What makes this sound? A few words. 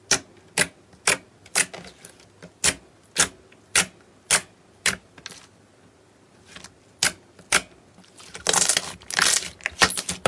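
slime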